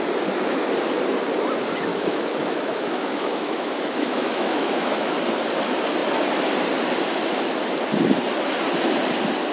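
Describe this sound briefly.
Sea waves washing on a rocky shore: a steady rushing hiss.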